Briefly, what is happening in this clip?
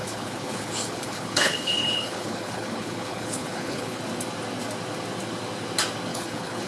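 Inside a 2006 Orion VII diesel city bus, its Cummins ISL diesel engine and Allison automatic transmission running under way.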